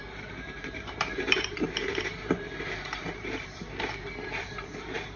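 Metal spoon clinking and scraping against a ceramic bowl while stirring and scooping cereal in milk: a scatter of light, irregular clicks.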